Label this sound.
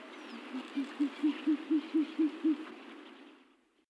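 owl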